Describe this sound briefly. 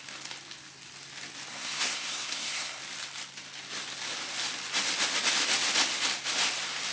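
Thin plastic shopping bags crinkling and rustling as loose cash is poured and shaken from two bags into a bigger one.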